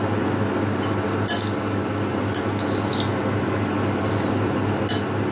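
Steel spoon clinking against a glass bowl while a chopped salad is tossed: a handful of sharp, separate clinks spread out over a few seconds.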